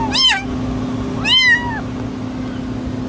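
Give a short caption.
Young kittens meowing.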